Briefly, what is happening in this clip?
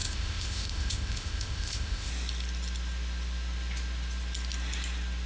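A few faint, scattered small clicks over a steady low electrical hum.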